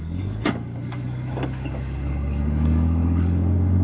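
Off-road recovery vehicle's engine pulling under load in soft sand while towing a stuck SUV on a rope. It revs up about two and a half seconds in and holds at the higher, louder pitch. A single sharp knock comes near the start.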